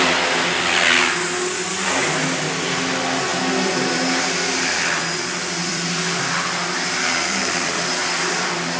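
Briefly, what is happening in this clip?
MSH Mini Protos electric RC helicopter in flight: the steady whine of its Scorpion brushless motor and drivetrain.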